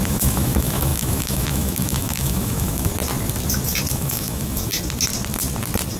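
Wood fire of logs and pine cones crackling faintly in a fireplace: irregular sharp pops and snaps, several a second, a little sparser near the end.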